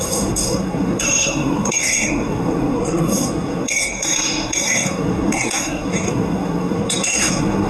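Metal spoon and fork clinking and scraping on a ceramic plate in short, scattered strikes while the last of the noodles are scooped up.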